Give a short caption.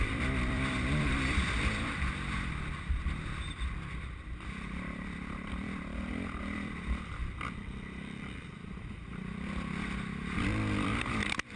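KTM motocross bike's engine, heard from a camera mounted on the bike itself.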